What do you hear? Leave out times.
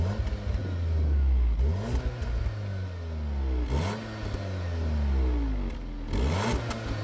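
Audi S3's 2.0-litre TFSI turbo four-cylinder, heard at its quad exhaust tips, being revved hard from idle several times, each rev rising and falling back.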